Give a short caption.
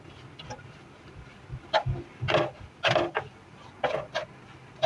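Spatula stirring and scraping thick grated-carrot halwa with khoya in a non-stick pan: a series of faint, short, irregular scrapes.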